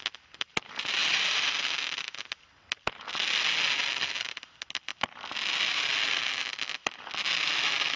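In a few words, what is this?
roman candle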